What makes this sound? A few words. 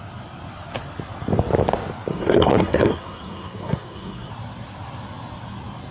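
dog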